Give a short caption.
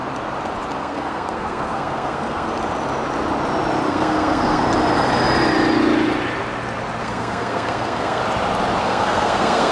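City street traffic: two vehicles pass close by, over steady road noise.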